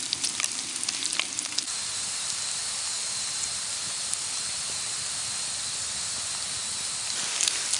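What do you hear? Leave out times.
Streaky bacon sizzling in a non-stick frying pan over a gas canister camp stove: a steady frying hiss.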